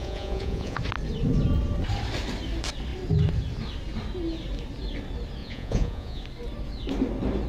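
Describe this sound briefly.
Small birds chirping repeatedly in the background, short falling calls scattered throughout.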